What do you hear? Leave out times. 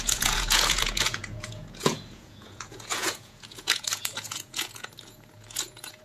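Clear plastic zip-lock bags crinkling and rustling as they are handled, with many small crackles and ticks.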